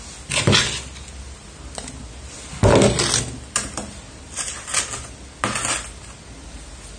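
Metal spoon scraping and dropping potting soil into a small plastic pot, with the pot and loose soil handled on a plastic tray: a few short scraping, rustling sounds, the loudest about two and a half seconds in.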